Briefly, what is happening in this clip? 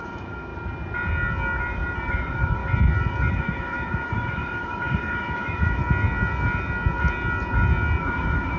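Railway warning signals sounding as a train approaches.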